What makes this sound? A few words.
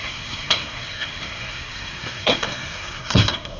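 instant camera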